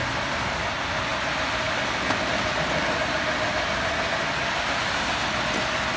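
Electric model train running steadily on three-rail track, a continuous motor and wheel whir with a faint steady hum. One small click about two seconds in.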